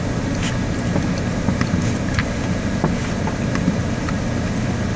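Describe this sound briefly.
Steady low hum of room tone with a handful of faint, scattered clicks from a computer mouse.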